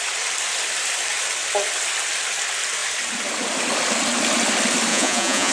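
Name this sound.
stream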